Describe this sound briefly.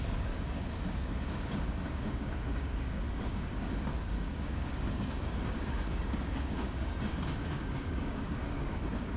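Diesel freight locomotive's air horn blowing three blasts.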